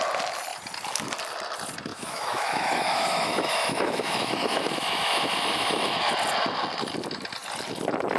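Small RC rock crawler driving over dirt and twigs. Its electric drive whines and its built-in speaker plays a simulated truck-engine sound, rising and falling with the throttle and dipping briefly a few times.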